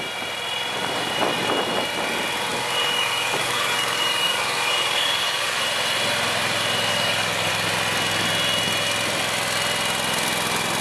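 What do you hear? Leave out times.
X-Air SC70 portable air compressor running steadily on its small petrol engine, with a steady whine over the engine note.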